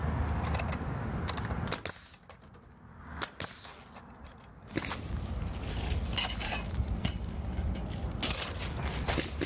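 Pneumatic coil roofing nailer firing a few nails through step flashing into asphalt shingles: a few sharp separate shots over a steady rushing noise that drops quieter for a few seconds early on.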